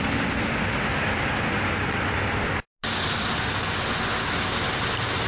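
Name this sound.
ambient noise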